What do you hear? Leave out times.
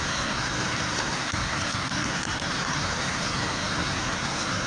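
Steady rain falling, with scattered sharp taps of single drops landing close by.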